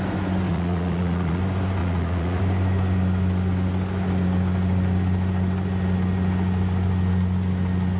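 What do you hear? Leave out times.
Kubota DC70 combine harvester's diesel engine running steadily while the machine harvests rice, a constant low drone that holds the same pitch throughout.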